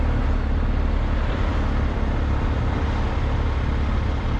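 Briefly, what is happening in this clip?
On-board sound of a BMW GS Adventure boxer-twin motorcycle being ridden through town: the engine runs steadily under loud wind noise on the microphone.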